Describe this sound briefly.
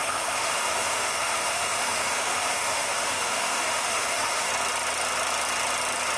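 Steady mechanical whirring and hiss of a 16mm film projector running, with no sound from the silent film itself.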